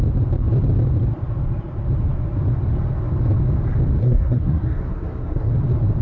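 Steady low outdoor rumble picked up by a camera's microphone, dipping briefly about a second in.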